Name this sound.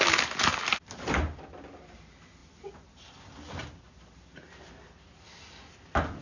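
plastic wrapper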